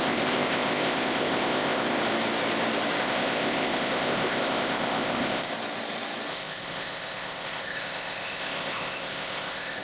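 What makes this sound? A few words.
bandsaw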